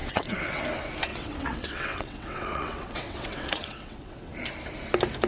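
E-bike wiring harness cables being pushed up into the frame by hand: rustling of the cable bundle with scattered small clicks and taps from the connectors and cables against the frame.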